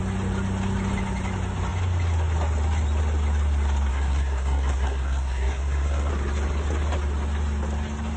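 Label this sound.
utility vehicle engine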